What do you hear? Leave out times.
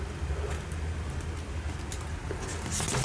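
Handling noise from a paper instruction sheet rustling in the hands: a few short rustles.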